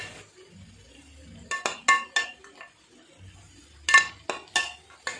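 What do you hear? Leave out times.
Three short bursts of ringing clinks as metal tongs and a serving spoon knock against an iron tawa and a glass bowl while chicken pieces are turned and coated with yogurt. Faint sizzling of the chicken on the hot griddle runs between the clinks.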